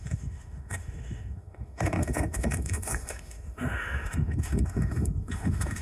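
Low, uneven rumble of wind on the microphone, with knocks and rustles of handling gear close by; a sharp knock about two seconds in is the loudest sound.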